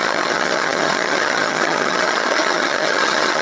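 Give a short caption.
Steady rushing noise of wind and surf at an ocean beach.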